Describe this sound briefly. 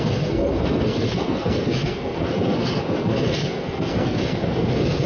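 Freight train wagons rolling past, their wheels clattering over the rail joints in a steady, regular rhythm with a continuous rumble.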